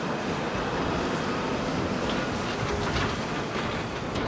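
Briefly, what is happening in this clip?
JCB tractor engine running steadily, towing a bale chaser trailer that rattles over stubble.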